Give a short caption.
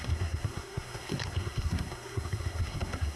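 Typing on a computer keyboard: a quick, uneven run of keystrokes.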